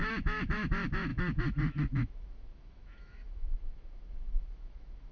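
A rapid run of about a dozen loud duck quacks, the descending series of a mallard hen's call, cutting off a little over two seconds in. Two fainter quacks follow later.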